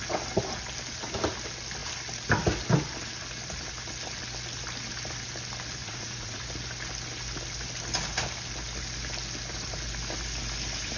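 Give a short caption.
Shake 'n Bake–coated pork chops frying in hot oil in a skillet, a steady sizzle, with a few sharp knocks of utensils.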